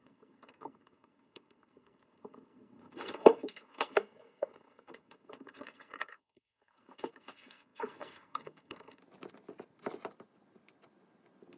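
A small metal block plane and other hand tools knocking and scraping on a veneered wooden tabletop in short, scattered bursts, with a sharp knock about three and a half seconds in.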